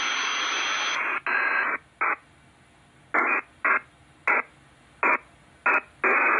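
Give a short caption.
Radio receiver static while scanning frequencies.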